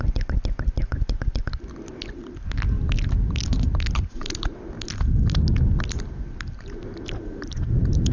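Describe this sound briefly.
Wet mouth sounds close to the microphone.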